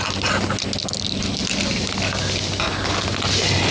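A freshly caught bluegill flopping on the ice: a run of irregular light slaps and taps.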